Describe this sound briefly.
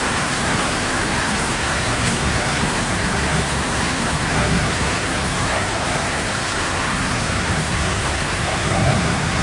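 Steady rain falling, an even hiss, with a few faint short plinks scattered through it.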